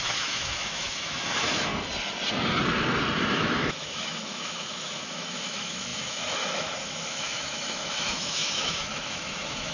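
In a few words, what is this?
cutting torch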